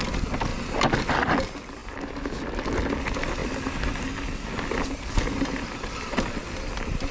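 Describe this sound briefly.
Hardtail mountain bike riding over a dry dirt and loose-stone trail: steady tyre rolling noise, broken by frequent small rattles and knocks from the bike on the rough ground.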